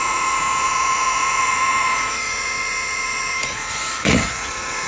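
YIHUA 8858-I hot air gun running and heating up, its small fan motor giving a steady whirring hum with a thin whine that becomes quieter about two seconds in. A single sharp knock comes about four seconds in.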